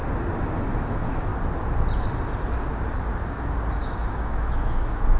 Plymouth, UK - Where the stream goes into a pipe, Kinterbury Creek
7 December 2013, 09:00